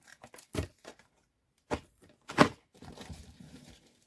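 Packaging being handled while rummaging in an order box: crinkling and rustling with several short knocks, the loudest about two and a half seconds in.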